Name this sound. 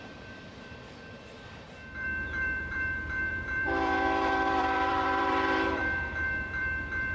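freight train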